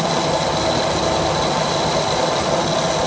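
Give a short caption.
A steady engine hum at a constant pitch.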